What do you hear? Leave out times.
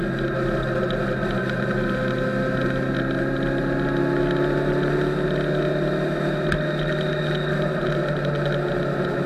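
Motorcycle engine running at highway cruising speed, heard from a camera mounted on the bike.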